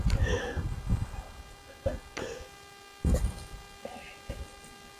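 A steady electrical hum with a few faint clicks and knocks from handling a portable propane grill and the regulator on its propane cylinder.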